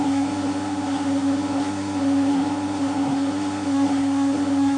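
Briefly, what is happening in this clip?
Small drum coffee roaster running.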